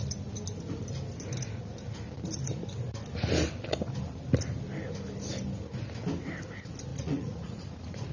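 Handling noise as hands adjust a sari and hair close to the phone: irregular light, jingly clinks and small knocks, with a brief rustle of cloth a little over halfway through.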